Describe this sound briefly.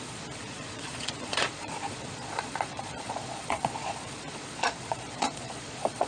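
Irregular sharp clicks and knocks.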